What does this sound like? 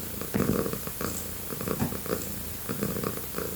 Sound effects > Animals
Purring Tomcat
Cute relaxing purring sound from a big tomcat